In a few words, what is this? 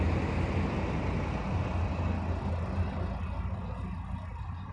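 engine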